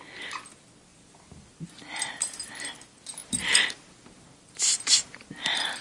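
Two dogs play-wrestling over plush toys: a series of short, soft, breathy and scuffling noises, a fraction of a second to a second apart.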